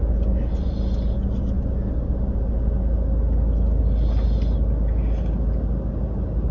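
Steady low rumble inside a car cabin from the idling car, with a faint steady hum over it. A few faint soft hisses of a child sipping from a drink can come through about half a second in and again around three and a half seconds in.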